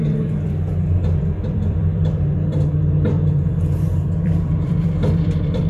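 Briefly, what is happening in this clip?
Tow pickup's 7.3-litre V8 diesel engine running with a steady low drone, heard through the body of the truck riding on its trailer, with a few faint clicks and rattles.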